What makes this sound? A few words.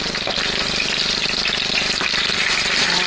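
frying fish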